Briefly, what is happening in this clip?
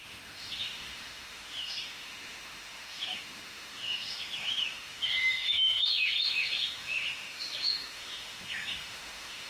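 Several songbirds singing in woodland, a continuous mix of overlapping chirps and short trilled phrases.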